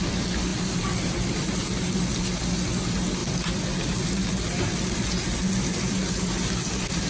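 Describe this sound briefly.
Raw chicken pieces sizzling and crackling as they are laid into hot oil with sautéed onion and garlic in a frying pan.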